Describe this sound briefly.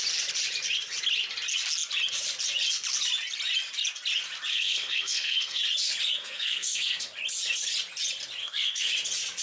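A flock of pet budgerigars chattering: a continuous, busy mix of high chirps, warbles and squawks, with wings flapping now and then.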